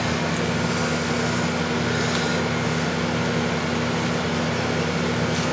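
Steady low mechanical hum with several steady pitched tones over a faint hiss, from the room's air conditioning.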